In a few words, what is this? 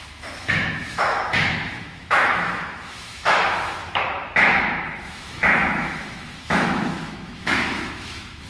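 plastering trowel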